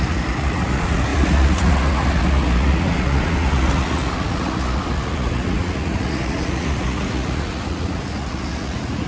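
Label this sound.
road traffic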